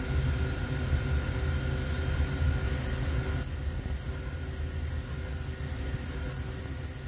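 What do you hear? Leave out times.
Doosan Lynx 220G Super CNC gang tool lathe running through a cycle: a steady machine hum with motor whine as the gang tool slide moves tools to the spindle.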